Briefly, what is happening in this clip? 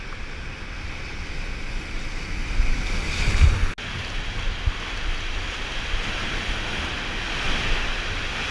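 Choppy sea water sloshing and surging around a sea kayak as it is paddled, with wind buffeting the microphone.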